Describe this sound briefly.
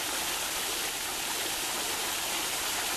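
Small stream of water running and splashing over a rock ledge: a steady, even rush of water.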